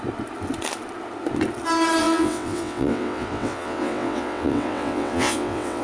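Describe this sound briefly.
Black plastic bubble-wrap packaging being handled and cut with a snap-off box cutter: crinkling with small knocks and a few sharp clicks.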